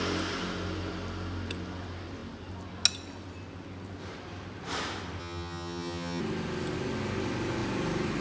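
Metal fork stirring instant noodles in a glass bowl, clinking sharply against the glass three times, the second clink the loudest, with a soft swish of the noodles about halfway. A steady low hum runs underneath.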